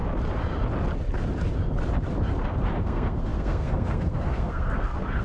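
Skis scraping and chattering over chopped-up, tracked snow at speed, with wind buffeting the camera microphone; a sharp hit near the end.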